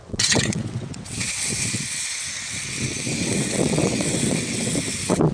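A brief rattle, then an aerosol spray-paint can hissing steadily for about four seconds before cutting off, as a steel target is repainted white.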